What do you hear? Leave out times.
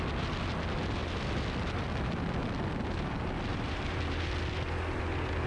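Onboard sound of a racing go-kart's engine running steadily at race speed.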